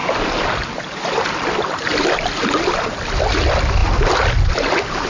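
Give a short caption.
Small waves lapping and splashing against a gravel lakeshore.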